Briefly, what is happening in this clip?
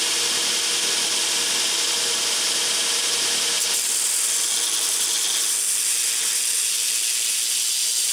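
Belt grinder running with its abrasive belt, grinding the steel spine of a knife blade made from a lawnmower blade.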